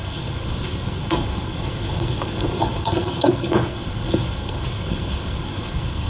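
A small ornamental Medusa-head medallion clicking and tapping against a carved wooden cabinet as it is handled and pressed into place: one sharp click, then a quick irregular run of clicks.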